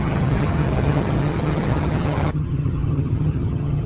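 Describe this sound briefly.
Rooftop city ambience high above the street: steady wind noise with distant city traffic.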